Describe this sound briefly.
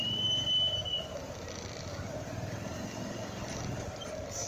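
Motorcycle engine running at a crawl amid street traffic noise.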